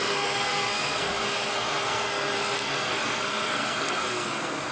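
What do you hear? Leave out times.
Trim router cutting into a wooden guitar body through a template, with a shop vacuum running alongside; a steady whine with a mix of motor tones.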